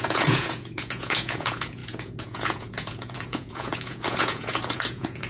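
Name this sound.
candy wrapper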